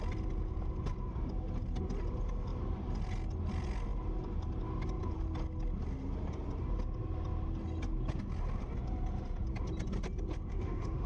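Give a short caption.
Kubota SVL75-2 compact track loader's diesel engine running steadily while working, with scattered clanks and scrapes throughout.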